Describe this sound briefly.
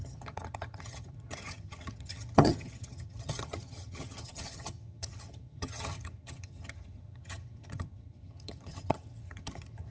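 Foil wrapper crinkling and tearing as it is peeled off a chocolate egg.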